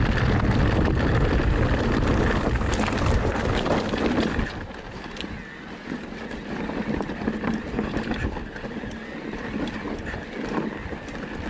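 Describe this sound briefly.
Wind buffeting the microphone over the rattle and tyre noise of an electric enduro mountain bike riding down rocky singletrack.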